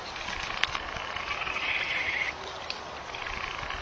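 Frogs trilling: a high, rapidly pulsing call in two long bouts, the second starting near the end, with a few soft clicks in between.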